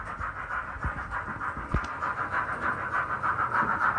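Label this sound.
model train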